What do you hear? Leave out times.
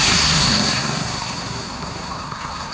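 A road vehicle passing by.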